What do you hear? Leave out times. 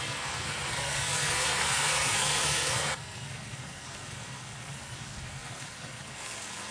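Rain falling steadily, a hiss whose level jumps abruptly a few times.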